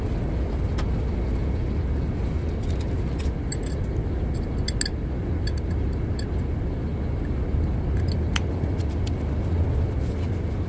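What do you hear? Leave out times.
Light metallic clicks and clinks of a diesel piston and connecting rod being handled on a workbench, over a steady low background rumble.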